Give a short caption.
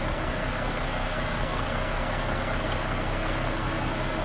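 Caterpillar 3406B inline-six turbodiesel truck engine idling steadily.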